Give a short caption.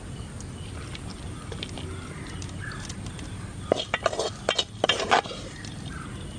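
Metal spoon clinking and scraping against a large metal cooking pot as spice paste is spooned onto boiled tapioca.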